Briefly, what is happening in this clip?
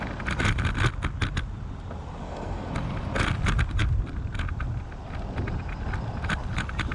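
Wind buffeting the microphone while cycling along a road.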